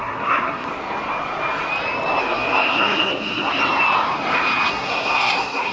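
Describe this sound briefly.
Lockheed Martin F-35A's Pratt & Whitney F135 turbofan on landing approach with gear down. A high engine whine that dips and wavers in pitch sits over a rushing jet noise.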